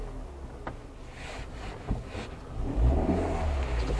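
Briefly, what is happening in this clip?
Car engine and road noise heard from inside the cabin while driving slowly, a steady low rumble. A few knocks and clicks come through.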